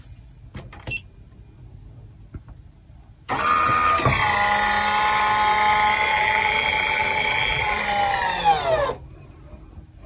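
Small electric motor of a roof vent fan running with a steady whine. It starts abruptly, runs for about five seconds, then drops in pitch just before it cuts off.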